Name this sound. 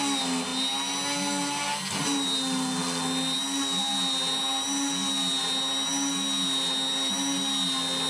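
CNC router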